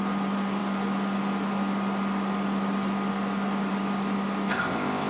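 Steady low hum with a faint hiss of room noise; no guitar is played yet.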